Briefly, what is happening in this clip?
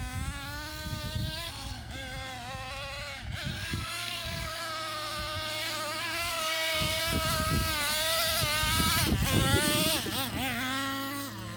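Traxxas Revo RC truck's small nitro engine running, its high-pitched whine rising and falling again and again as the throttle is worked while it drives through the dirt ruts.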